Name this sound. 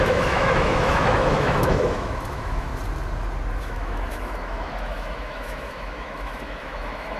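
train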